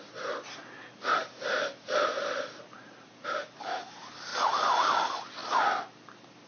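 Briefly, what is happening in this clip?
Hand whistling: breathy, pitched notes blown through cupped hands, first a series of short notes.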